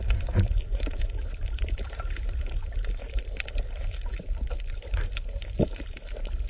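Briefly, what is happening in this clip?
Water sloshing and trickling over a steady low rumble.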